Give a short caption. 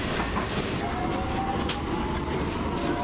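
Cairo Metro car heard from inside while the train runs.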